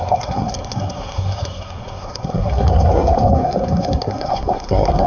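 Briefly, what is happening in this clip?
Scuba diver's regulator exhalations, heard underwater through an action camera's housing.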